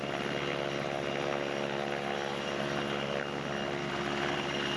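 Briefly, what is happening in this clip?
PZL W-3A Sokol helicopter hovering low: steady beat of its main rotor with a high, thin whine from its twin turboshaft engines.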